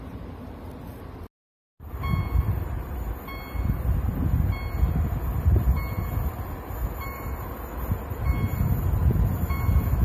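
Level crossing warning bell ringing, single dings a little over a second apart, over wind buffeting the microphone. The sound drops out briefly about one and a half seconds in, and before that there is only wind noise.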